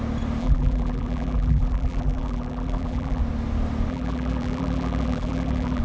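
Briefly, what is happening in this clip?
Passenger ferry's engine running steadily under way, a constant low drone.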